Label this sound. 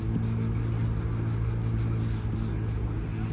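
rooster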